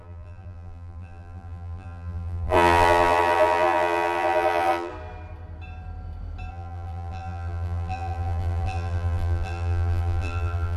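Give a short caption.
EMD SD40-2 diesel locomotive sounding its multi-note air horn.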